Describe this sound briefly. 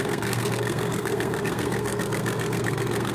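Steady vehicle engine running, rising and falling in pitch as if revving.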